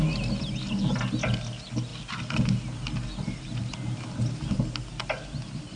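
Bicycle freewheel and chain ticking and rattling in irregular clicks over a low steady rumble.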